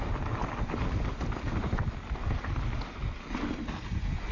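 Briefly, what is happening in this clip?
Wind buffeting the microphone of a handlebar-mounted action camera on a mountain bike riding fast down a dirt trail, mixed with the rumble of knobby tyres on the dirt. The noise is loud and gusty throughout, swelling and dipping with speed.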